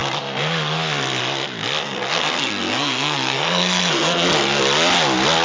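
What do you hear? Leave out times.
Hill-climb motorcycle engine revving hard under full load on a steep dirt slope. Its pitch rises and falls again and again with the throttle, with a few sudden breaks.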